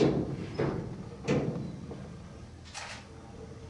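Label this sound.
knocks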